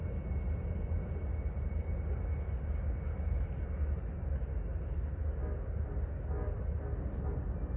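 Steady low rumble with a faint high steady tone above it, and a faint pitched sound about five and a half seconds in.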